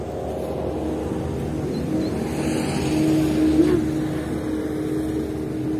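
A motor vehicle passing by, its sound swelling to a peak about three and a half seconds in and then fading, over a steady low hum.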